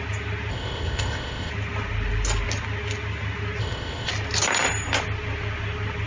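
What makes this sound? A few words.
metal washer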